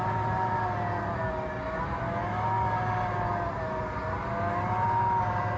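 Astomi smart roller shade's battery-powered motor running as it rolls the shade up: a steady whir with a whine that wavers slightly in pitch.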